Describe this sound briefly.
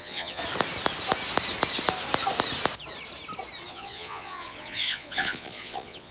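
Young Aseel chickens clucking and chirping in short calls.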